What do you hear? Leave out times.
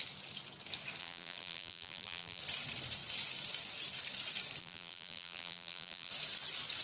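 Coated slices of luncheon meat frying in hot oil in a pan.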